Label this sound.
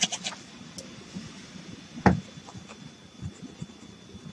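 pen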